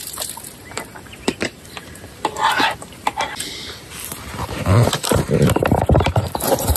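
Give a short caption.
Foil-lined Backpacker's Pantry freeze-dried meal pouch crinkling and tearing as it is handled and opened, in several bouts of crackling.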